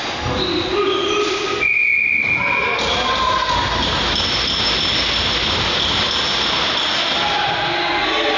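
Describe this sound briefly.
Players and spectators shouting in a box lacrosse arena, echoing in the large hall, with repeated sharp knocks of sticks and ball on the floor and boards.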